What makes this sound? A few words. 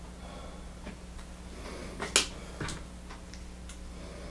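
hand handling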